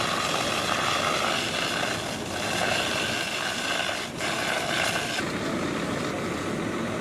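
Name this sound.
fire engine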